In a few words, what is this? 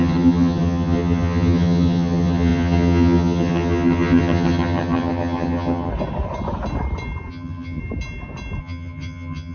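crossing bell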